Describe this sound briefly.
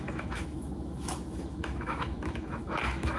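Chef's knife slicing an onion into long strips on a paper plate: irregular runs of light taps and cuts, over a low steady hum.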